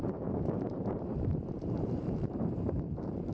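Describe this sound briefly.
Wind rushing over the microphone of a camera riding on a moving bicycle, with tyre noise on rough asphalt.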